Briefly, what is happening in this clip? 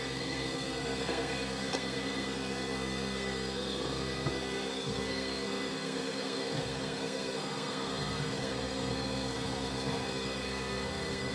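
Lathe running steadily as a turning tool cuts an epoxy pen blank down to size, shaving it into long curls.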